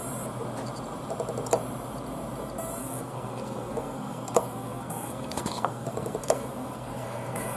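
Computer keyboard typing over a steady hiss: scattered, irregular key clicks, some single and some in quick little runs.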